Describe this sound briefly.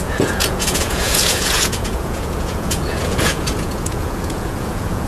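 A glass swing-top jar clinking and knocking now and then as water is poured from it around a potted cutting, over a steady low hiss.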